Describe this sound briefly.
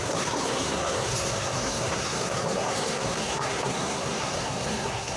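Warm tap water pouring into a washbasin onto dry ice, which bubbles as it sublimates.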